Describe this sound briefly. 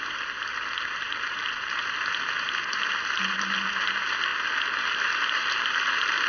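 Audience applauding, a steady patter of clapping that slowly grows louder.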